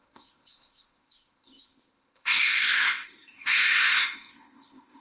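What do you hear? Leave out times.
Parrots squawking.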